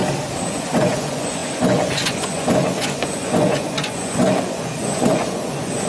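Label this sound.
power press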